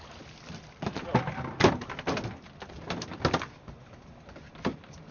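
A string of irregular knocks and thumps on a fishing boat, loudest about one and a half seconds in, with a last single knock near five seconds.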